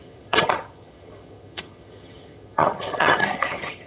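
A spoon knocking and scraping against a plastic mixing bowl while egg yolks are handled: a short clatter about half a second in, then a longer run of knocks and rattles near the end.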